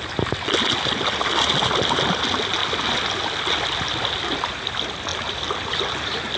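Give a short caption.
Fast, muddy river water rushing along an eroding earth bank, a steady rushing noise.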